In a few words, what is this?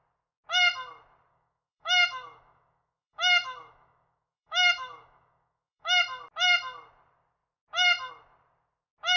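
peacock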